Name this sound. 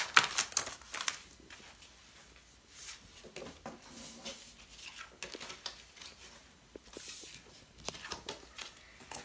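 plastic packaging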